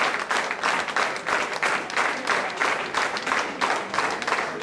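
Concert audience applauding, the clapping falling into a steady rhythm of about three claps a second.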